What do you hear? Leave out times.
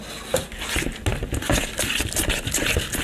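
Metal spoon stirring glue slime mixture in a plastic bowl, scraping and clicking against the bowl in quick, irregular strokes.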